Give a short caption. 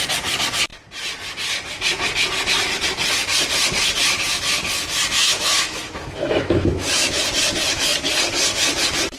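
Hand sanding a pine box with a sheet of 150-grit sandpaper: quick back-and-forth strokes of paper on wood, broken by a few brief pauses.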